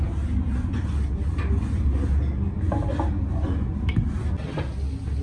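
Rolling pin rubbing and rolling over thin dough on a floured stone counter, with a few light knocks, over a steady low hum.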